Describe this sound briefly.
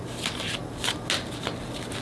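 A deck of tarot cards being shuffled by hand.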